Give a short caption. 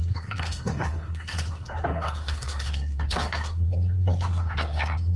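Ford F-250 pickup pushing through tall weeds, heard from inside the cab: a steady low engine hum under a constant irregular crackling and swishing as stalks scrape and snap against the hood, windshield and body.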